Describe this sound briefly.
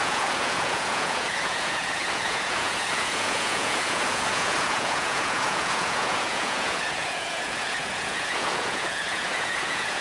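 Loud, steady rush of airflow over the microphone in flight, over the running two-stroke Polini Thor 250 engine and pusher propeller of a powered hang-glider trike.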